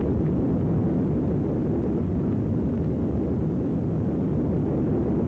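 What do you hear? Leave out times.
Long, steady deep rumble of an atomic bomb detonation.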